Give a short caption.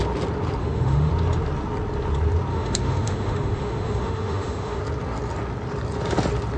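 Riding noise from a Surly Bridge Club bicycle under way: tyre and wind rush with a steady hum, slowly growing quieter.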